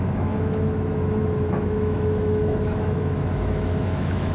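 Amphibious excavator's engine running steadily, with a thin steady whine over it from about half a second in until about four seconds, and one short click about three seconds in.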